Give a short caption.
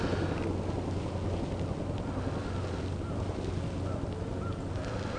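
Steady low wind rumble on the microphone, with a few faint bird calls scattered through.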